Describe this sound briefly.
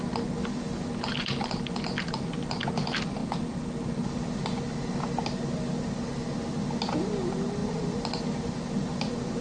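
Computer keyboard and mouse clicking in scattered bursts, over a steady low electrical hum.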